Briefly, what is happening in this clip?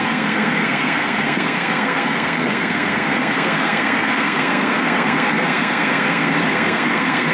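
Keikyu electric train running along the line, heard from inside the car: a steady rumble of wheels and running gear, with a faint steady high whine above it.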